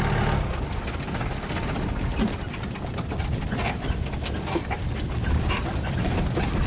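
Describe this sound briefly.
Safari jeep running with its body rattling and knocking.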